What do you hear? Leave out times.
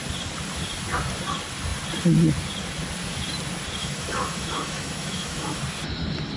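Night insects calling.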